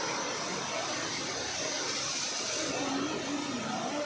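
Steady rushing hiss of water, from a spraying water jet and the river flowing over rocks close by.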